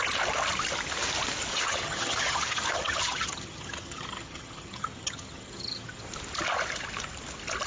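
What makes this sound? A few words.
water splashing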